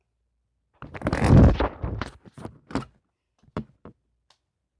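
Handling noise: a rustling scrape about a second in, followed by several short knocks and clicks.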